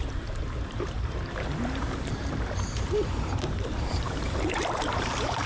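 Calm shallow seawater lapping and splashing around stand-up paddleboards as they are paddled, with a low wind rumble on the microphone. The splashing grows louder and busier near the end.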